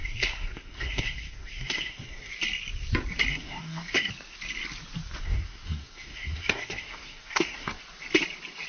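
Scattered clinks and knocks of utensils on cookware, over crickets chirping in short repeated bursts.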